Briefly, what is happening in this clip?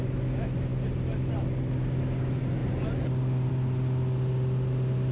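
Engine and propeller of a single-engine light high-wing plane droning loudly inside the cabin: a steady deep hum with overtones, at full power through the takeoff roll and climb.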